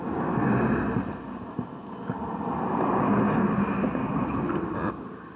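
A passing vehicle: its noise swells in, stays up for several seconds, then fades away about four and a half seconds in, with a few faint clicks over it.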